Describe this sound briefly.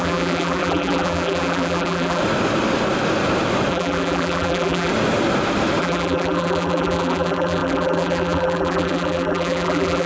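Cabin noise of a Cessna 150 in flight: the Continental O-200 four-cylinder engine and propeller drone steadily with a constant hum, over airflow noise.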